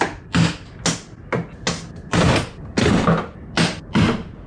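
Plastic snap clips popping loose one after another as the interior door panel of a third-generation Toyota Tacoma Access Cab door is pried off. About nine sharp snaps at uneven spacing, roughly two a second.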